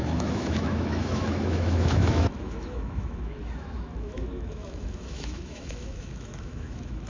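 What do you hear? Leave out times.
Street noise with a steady low traffic hum. After a sudden cut comes the softer rustle and crinkle of a foil-lined insulated bag being handled.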